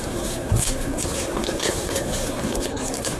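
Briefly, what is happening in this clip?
Trading cards being handled and flipped through by hand, with plastic card sleeves rustling: scattered light clicks and soft scraping.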